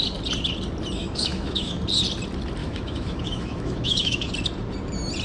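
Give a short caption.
Repeated short, high-pitched animal squeaks in quick, irregular bursts, over a steady low hum.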